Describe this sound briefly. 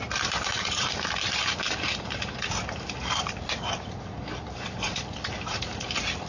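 Crunchy snack being bitten and chewed close to the microphone.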